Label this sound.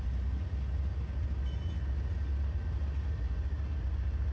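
diesel locomotive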